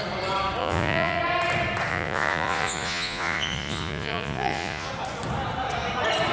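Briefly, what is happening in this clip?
Basketball bouncing on a hardwood gym court during a game, with players' voices calling out, all echoing in a large indoor hall.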